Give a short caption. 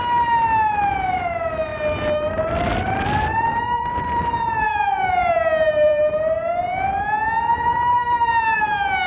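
Swiss civil-defence siren sounding the general alarm in a test.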